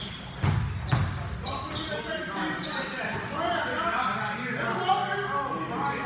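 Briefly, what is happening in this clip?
Pickup basketball game in a large echoing gym: a basketball being dribbled on the indoor court in repeated bounces, with short high sneaker squeaks and players' voices calling out.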